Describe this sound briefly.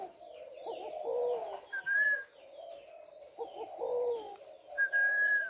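Male white spotted dove cooing over and over in repeated phrases without a break. Higher whistled notes and quick chirps from other caged birds sound behind it.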